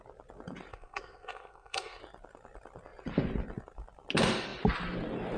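Glass balcony door being worked open: a few light clicks of the handle, then a sharp thunk from the door about four and a half seconds in, followed by a steady hiss of outdoor air.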